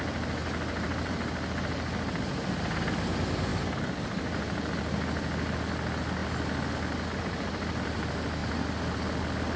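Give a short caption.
Cummins ISC diesel engine of a 1999 NovaBus RTS transit bus, heard from inside the bus, running at a steady speed with a constant low drone.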